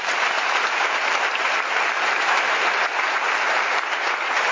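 A theatre audience applauding steadily: the dense, even clatter of many hands clapping at once.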